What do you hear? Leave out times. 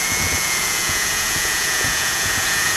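Handheld power drill spinning up and drilling a small pilot hole through a classic Mini's steel body panel.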